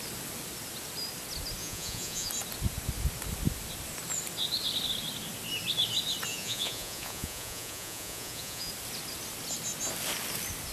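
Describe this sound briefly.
Domestic cat chewing a field mouse.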